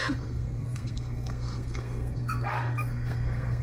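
Very young miniature schnauzer puppies giving faint whimpers and squeaks now and then.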